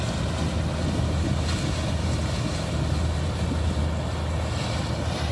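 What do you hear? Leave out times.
Mahindra 930 combine harvester's diesel engine and threshing machinery running steadily while it cuts ripe rice.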